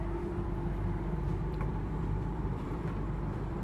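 Steady low rumble of background room noise, with a faint hum early on and a few faint clicks.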